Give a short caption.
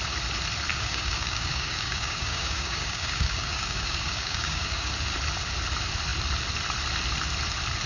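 Pond fountain's spray falling back into the water, making a steady splashing hiss, with a low steady rumble underneath.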